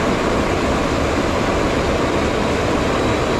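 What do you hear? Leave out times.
Steady in-flight cockpit noise of a HondaJet: rushing airflow around the windscreen over the even drone of its turbofan engines, with a faint steady whine.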